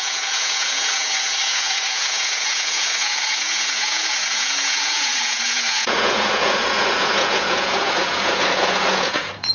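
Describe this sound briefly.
Makita XGT PB002G 40V cordless portable bandsaw cutting through quarter-inch steel channel with a freshly waxed but badly worn blade. It runs steadily.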